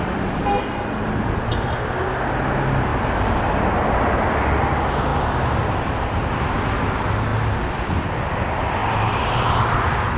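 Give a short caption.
Car driving through city traffic: steady engine, tyre and road noise.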